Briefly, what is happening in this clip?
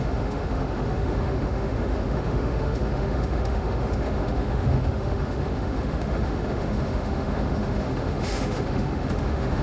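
Bus engine running as the bus drives along, a steady low rumble heard from inside the cabin.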